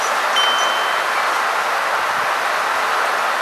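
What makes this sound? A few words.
background noise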